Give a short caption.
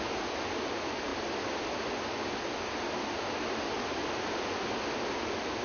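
Floodwater pouring from the Kaw Dam spillway gates, all eight open, into the churning stilling basin below: a loud, steady rush of water.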